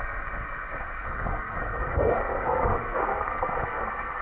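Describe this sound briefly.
Pond water sloshing and splashing against a GoPro held at the surface of a koi pond.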